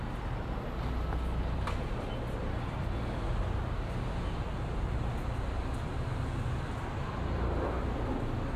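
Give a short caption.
City street traffic: a steady low rumble of cars and other vehicles passing.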